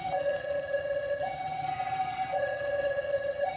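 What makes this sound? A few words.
level crossing alarm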